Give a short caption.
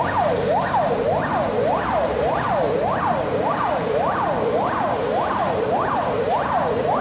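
Emergency-vehicle siren sounding a fast yelp.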